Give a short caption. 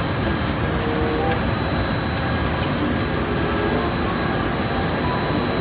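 Steady mechanical roar with a constant high-pitched whine, unchanging throughout, and a few faint clicks from wiring being handled.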